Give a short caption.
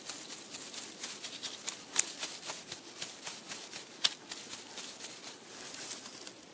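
Fine, dry crackling and rustling in dry grass and dead-leaf litter around a ground wasp's burrow, with a few sharper clicks scattered through.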